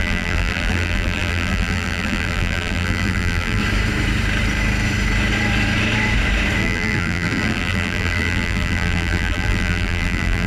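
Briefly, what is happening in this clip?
ATV engine running steadily as the quad rides along a rocky dirt trail, with no marked revving or changes in pace.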